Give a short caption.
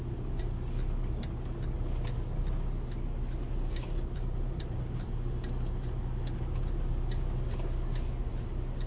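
Diesel engine of a 2015 Kenworth T680 semi-truck running steadily at low speed, heard from inside the cab while the truck is slowly maneuvered, with a faint regular ticking.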